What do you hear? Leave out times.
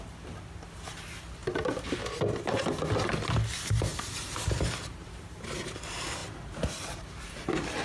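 Hands handling a lacquered wooden Rolex 50.00.09 watch box and its cardboard outer box: a few sharp knocks and taps.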